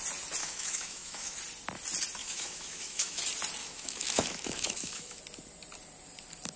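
Footsteps on a tiled floor: irregular soft knocks and scuffs, with a sharper knock about four seconds in.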